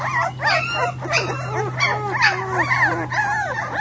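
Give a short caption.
A litter of very young blue nose pit bull puppies whining and squealing, many wavering high cries overlapping one after another, over a steady low hum.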